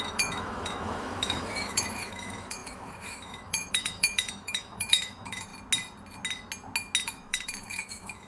Soundscapes > Urban
small metal tubes brushed against concrete arrhythmically. A car also drives by. Recorded on a zoom h1n field recorder.